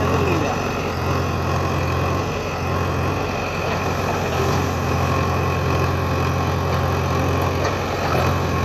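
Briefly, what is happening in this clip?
JCB backhoe loader's diesel engine running steadily.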